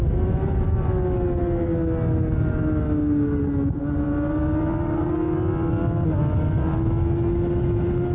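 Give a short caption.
2008 Suzuki GSX-R600's inline-four engine running hard at high revs, under heavy wind rush.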